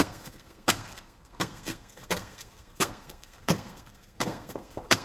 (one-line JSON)
{"date": "2009-01-16 21:42:00", "description": "cracking snow in Stadt Wehlen: Germany", "latitude": "50.95", "longitude": "14.03", "altitude": "138", "timezone": "Europe/Berlin"}